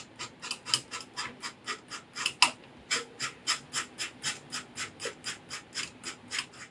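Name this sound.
craft knife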